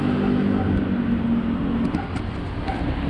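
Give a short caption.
A motor vehicle's engine running on the road.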